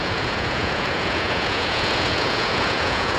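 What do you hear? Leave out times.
Aerojet Rocketdyne RS-25 liquid-hydrogen/liquid-oxygen rocket engine (developmental engine E0525) firing continuously during a static hot-fire test.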